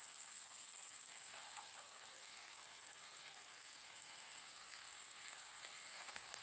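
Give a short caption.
Crickets chirring: a continuous high-pitched insect buzz.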